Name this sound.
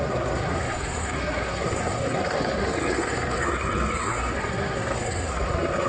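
crossing signal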